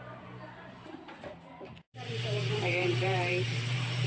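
A steady low hum, with faint voices in the background. The sound cuts off abruptly about halfway through and comes back louder.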